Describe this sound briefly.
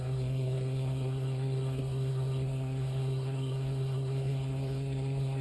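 Rally car's engine, heard from inside the cabin, running at fairly steady revs while the car drives.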